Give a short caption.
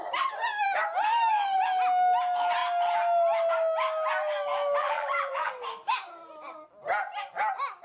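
Several dogs howling together.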